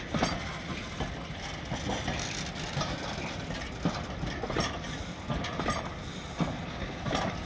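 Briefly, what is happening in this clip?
Heritage railway train running along the track.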